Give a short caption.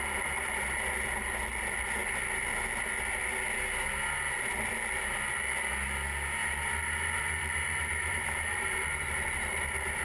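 Snowmobile engine running steadily under way on the trail.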